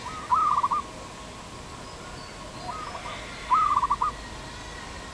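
A dove cooing: two quick runs of rapid, rolling coo notes, about half a second in and again about three and a half seconds in, each led by a shorter softer note.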